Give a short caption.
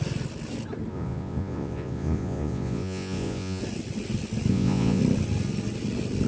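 Wind rushing over the microphone and tyre noise from a bicycle riding on a concrete road.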